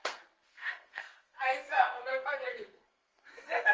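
Two women laughing, with a single sharp slap about a quarter second in, like a hand smacking a thigh or the other hand, followed by a longer run of laughter and a brief lull before more laughing near the end.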